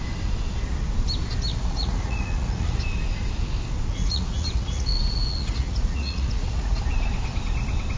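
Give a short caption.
Several wild birds calling and singing.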